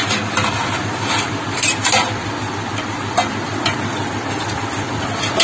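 Metal spoon stirring juice in a large aluminium pot, with a few sharp clinks of metal on the pot's side over a steady low hum.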